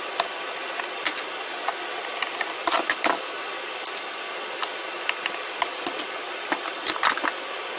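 Scattered sharp clicks and knocks of a hand screwdriver and screws working against a shop vac's plastic motor housing, with the loudest clatter about three and seven seconds in.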